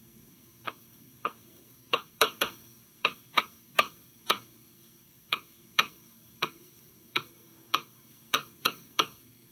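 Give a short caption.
Stylus tip tapping and clicking against the glass of an interactive touchscreen display while handwriting.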